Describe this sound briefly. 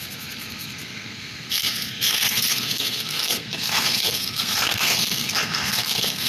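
Dry fallen leaves rustling and crackling, handled or trodden close to the microphone.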